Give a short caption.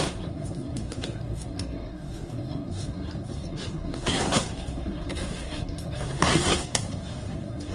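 A small knife blade slicing through the packing tape on a cardboard box, heard as short scraping strokes.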